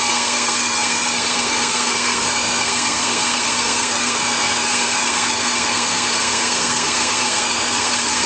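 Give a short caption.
Band sawmill running steadily as its blade cuts lengthwise through a large mahogany log: a constant loud whir with a steady hum, unchanging throughout.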